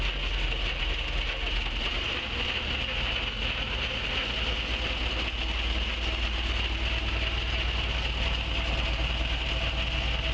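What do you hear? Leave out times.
1928 Foden steam timber tractor running along a road, heard from inside its cab: steady mechanical running with rumble and hiss.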